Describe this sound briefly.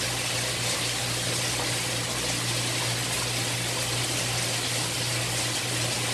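Steady running, trickling water over a constant low pump hum, the water circulation of a live-fish tank.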